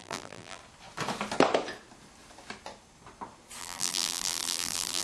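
A few sharp clicks and knocks as a plastic container of strawberries is handled, then, about two-thirds of the way through, the kitchen faucet is turned on and water runs steadily into the sink.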